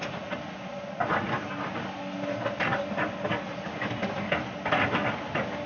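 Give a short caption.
Sumitomo hydraulic excavator's diesel engine running steadily under working load, with irregular metallic clanks and knocks from the bucket and arm as it digs and shifts earth.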